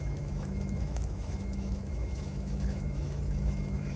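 Jet airliner cabin noise while taxiing: a steady low rumble with an even engine hum and a faint high whine.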